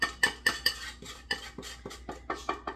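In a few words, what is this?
spoon and pot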